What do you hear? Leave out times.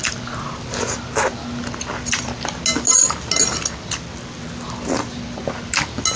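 Close-up chewing and eating of shrimp and ramen noodles: irregular wet mouth clicks and smacks, with occasional clinks of a metal fork and spoon against a ceramic plate.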